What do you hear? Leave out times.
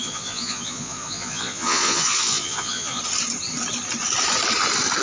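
Dry leaves and split bamboo rustling and scraping as they are handled while a bamboo trap is set on the forest floor.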